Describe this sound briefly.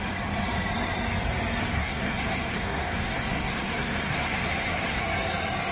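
Steady rumble and hiss of trains standing at a station platform, among them a stationary steam locomotive.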